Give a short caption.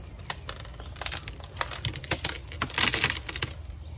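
Small gravel and potting soil tipped out of a pot, rattling and clicking onto a plastic tray in a run of small clicks.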